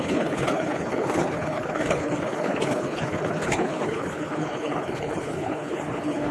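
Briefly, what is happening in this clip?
Mahindra 575 DI farm tractor's diesel engine running steadily under load as it hauls a loaded trolley, with scattered metallic clicks and rattles.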